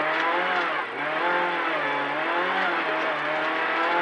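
Renault Clio N3 rally car's four-cylinder engine heard from inside the cabin, pulling uphill under load, its note wavering up and down with the throttle and dipping briefly about a second in and again a little after two seconds.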